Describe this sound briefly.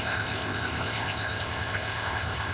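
Indesit front-loading washing machine running with a steady low hum and a wash of noise.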